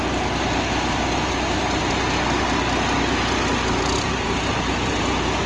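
Engine of a tracked rice combine harvester, behind Hino-badged radiators, running steadily.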